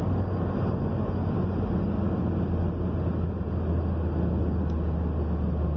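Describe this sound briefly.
Car cabin noise while driving on a highway: a steady low rumble of engine and tyres on the road.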